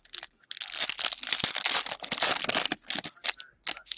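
Foil wrapper of a Panini Prizm basketball hobby pack being torn open: a dense crackling rip lasting about two seconds, then scattered crinkles as the cards are pulled out of the wrapper.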